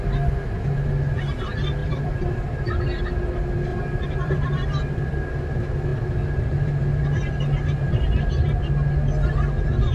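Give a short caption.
Coach bus cabin while driving on a highway.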